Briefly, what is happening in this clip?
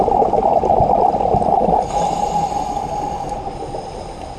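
Scuba diver breathing underwater through a regulator.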